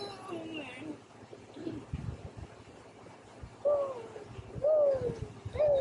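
A person's voice: a trailing sound from the laughter before it dies away in the first second, then two loud falling vocal sounds about a second apart near the end.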